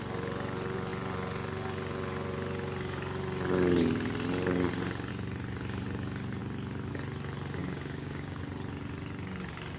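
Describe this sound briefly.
Engine of a Vigorun VTC550-90 remote control mower running steadily while it cuts long grass.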